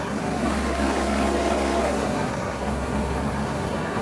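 Paramotor's two-stroke engine and propeller running at a steady, even speed during a low approach to landing.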